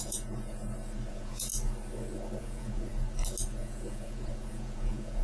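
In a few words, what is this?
computer mouse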